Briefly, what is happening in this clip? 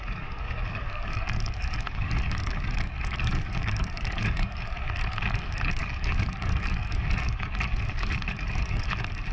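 Large electric RC 4x4 truck heard from on board: the motor and gears whine steadily over the rattle of the chassis and the crunch of the tyres on packed snow and slush.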